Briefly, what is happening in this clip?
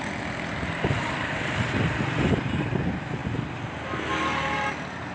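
Road traffic going past on a bridge: motorcycles and cars passing one after another, the engine and tyre noise swelling and fading with each pass.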